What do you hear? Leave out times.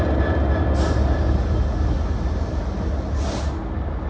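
Freightliner Class 66 diesel locomotive passing at the head of a freight train.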